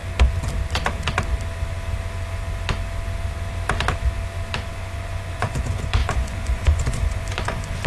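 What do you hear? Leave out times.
Computer keyboard keystrokes and mouse clicks, scattered and irregular with a few quick runs, over a steady low hum.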